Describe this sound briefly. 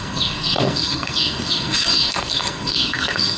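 Small songbirds singing and chirping in short repeated phrases, with scattered clicks and light rustles from cardboard boxes and plastic packaging being handled.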